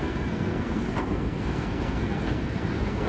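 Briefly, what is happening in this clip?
Freight train of coal gondolas rolling past close by: a steady rumble of steel wheels on the rails, with a few faint clicks.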